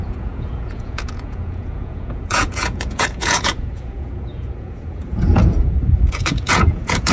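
Old upholstery fabric and padding being ripped and pulled off an antique chair frame by hand, in two spells of short, rough tearing and crackling strokes, over a low steady rumble.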